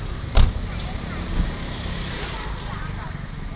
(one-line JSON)
{"title": "Mofan St., Jincheng Township - Walking in the traditional alleys", "date": "2014-11-03 18:32:00", "description": "Walking in the traditional alleys, Traffic Sound", "latitude": "24.43", "longitude": "118.32", "altitude": "14", "timezone": "Asia/Taipei"}